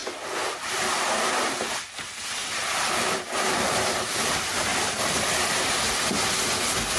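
Plastic bubble wrap rustling and crinkling in uneven swells as a sleeve of it is pulled up and off a tall floor mirror.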